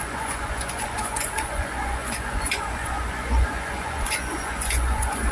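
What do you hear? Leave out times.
Irregular plastic clicks and clacks of a QiYi Super Floppy 1x3x3 twisty puzzle as its faces are turned by hand.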